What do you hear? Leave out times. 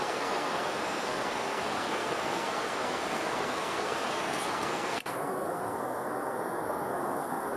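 Steady rush of a fast-flowing jungle river.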